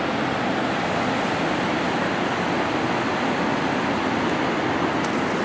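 Pacific Ocean surf breaking on the beach below: a steady, even rushing noise with no single wave standing out. A few faint rustles come in near the end.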